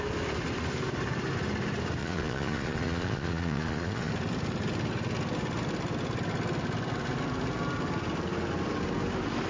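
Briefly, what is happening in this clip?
A vehicle's engine idling steadily close to the microphone, under an even background of street traffic.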